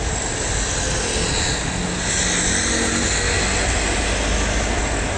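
Road traffic: a vehicle passing swells and fades around the middle, over a steady low rumble.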